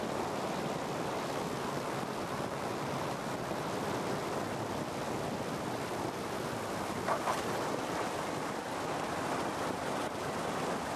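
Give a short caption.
Steady rush of airflow over a microlight trike's wing-mounted camera, with the trike's engine droning underneath.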